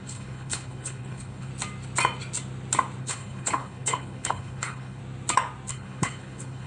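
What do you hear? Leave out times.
Kitchen knife finely chopping fresh coriander leaves on a board.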